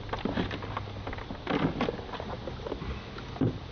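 Plastic Tupperware containers of frozen water knocking and shifting inside a roto-molded cooler as one is lifted out, with light scattered clatter and one sharper knock near the end.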